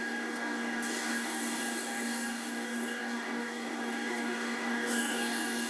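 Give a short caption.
Table saw running steadily, ripping thin strips of scrap pine, with the pitch of the motor holding and several louder cutting passes as each strip goes through the blade.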